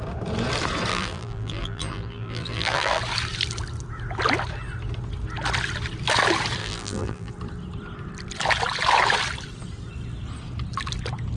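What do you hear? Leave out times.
A hooked bass thrashing at the surface while it is reeled toward the kayak: a handful of short splashes.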